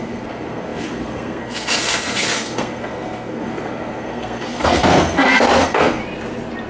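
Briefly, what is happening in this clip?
Off-camera household knocks and bangs.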